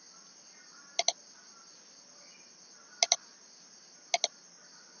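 Crickets chirping steadily in the background, broken by four quick double clicks, about a second or two apart.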